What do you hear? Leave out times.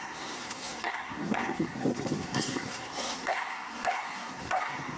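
Wooden mallet striking the back of a froe's steel blade, driving it down into a log section to split it lengthwise.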